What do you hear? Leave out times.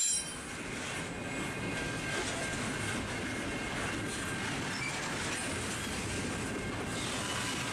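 Double-stack intermodal freight cars rolling past at a grade crossing, steel wheels clacking over the rail joints and crossing.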